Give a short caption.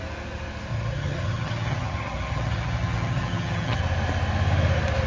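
Honda Pioneer 1000 side-by-side's liquid-cooled 1000cc twin-cylinder engine running as the machine drives toward the microphone, growing steadily louder as it comes close.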